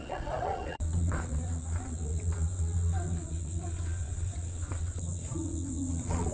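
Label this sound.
insects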